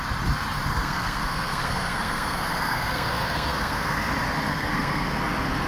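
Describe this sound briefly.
Steady mechanical hum and whir of an ED4M electric multiple unit's on-board machinery while the train stands.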